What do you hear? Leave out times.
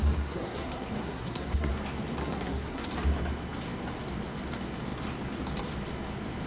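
Scattered clicks of a computer keyboard and mouse at irregular spacing.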